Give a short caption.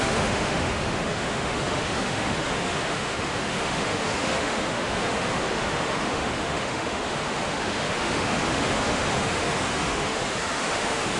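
Ocean surf breaking on a beach.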